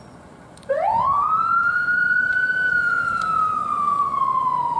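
Emergency vehicle siren switching on about half a second in: it rises quickly in pitch, then winds slowly down in one long falling wail.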